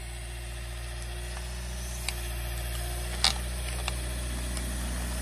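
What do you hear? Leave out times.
Backhoe loader's diesel engine running steadily, growing louder as the machine comes closer carrying a culvert pipe from its bucket. A few short knocks sound over the engine.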